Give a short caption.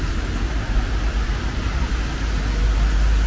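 Road traffic passing on a wet road.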